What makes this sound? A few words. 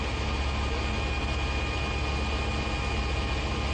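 fire engine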